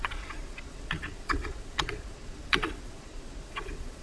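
Computer keyboard being typed on: about a dozen short keystrokes at an uneven pace, as a password is entered.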